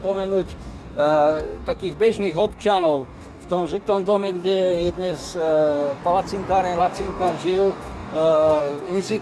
Unedited recording of a talk about local neighbourhood.
Bratislava, Slovakia